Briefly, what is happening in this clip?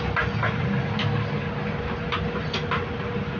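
Scattered metallic clicks and taps of hand tools working at the hub of an engine-driven radiator fan while its blades are loosened from the fan clutch.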